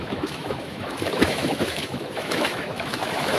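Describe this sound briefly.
Shallow seawater sloshing and splashing as people wade through it, with scattered small splashes from footsteps and wind on the microphone.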